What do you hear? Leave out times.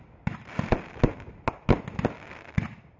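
Consumer aerial fireworks firing and bursting in a rapid string of bangs.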